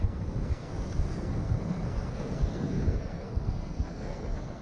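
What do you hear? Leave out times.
Gusty wind buffeting the microphone over the steady wash of waves breaking on rocks.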